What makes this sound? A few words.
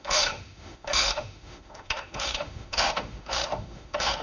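ratchet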